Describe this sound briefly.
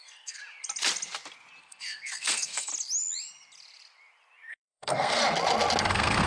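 Scattered light clicks and taps.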